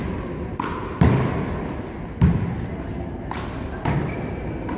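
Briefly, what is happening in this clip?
One-wall handball rally: the small rubber ball smacking off the players' hands, the front wall and the court floor, about eight sharp hits in quick succession.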